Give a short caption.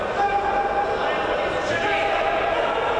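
Steady murmur of spectators' voices and calls in a sports hall.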